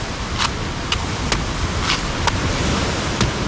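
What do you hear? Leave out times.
Machete chopping the husk of a green coconut.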